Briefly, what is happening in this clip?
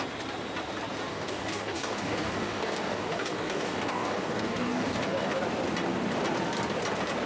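Rain falling on a bus's roof and windshield, heard from inside the cabin as a steady hiss with many sharp drop hits, over the bus engine's steady low hum.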